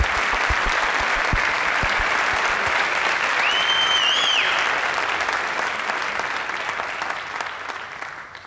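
Audience applauding and cheering, with a few low thumps in the first two seconds and a whistle from the crowd about four seconds in. The applause fades out to silence near the end.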